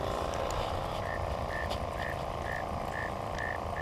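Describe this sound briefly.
Frogs calling.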